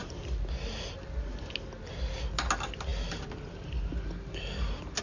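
Sticky wet clicks and soft squelches of a raw oyster being dipped in a glass of chili sauce, with a metal spoon tapping and scraping in the glass. The clicks come irregularly, a few sharper ones standing out.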